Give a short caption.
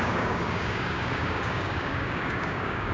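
Steady low rumble of a distant diesel freight locomotive mixed with tyre noise from passing road traffic.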